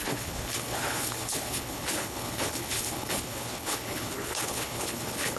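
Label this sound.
footsteps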